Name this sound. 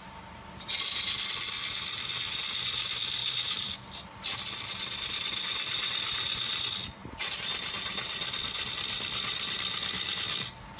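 wood lathe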